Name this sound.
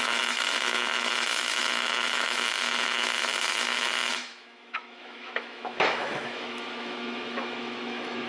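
MIG welder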